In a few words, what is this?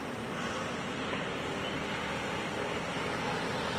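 ambient noise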